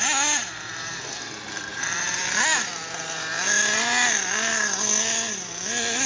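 Radio-controlled car's motor revving up and down as it drives, with a sharp rev about two and a half seconds in.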